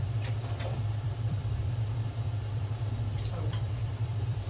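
Steady low mechanical hum with a few faint knocks. Near the end comes a short burst of clicking as the metal lid of a glass pickle jar is twisted open.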